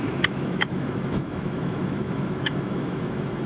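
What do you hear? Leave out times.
Steady engine and tyre noise of a car driving along a road, heard from inside the cabin, growing gradually quieter.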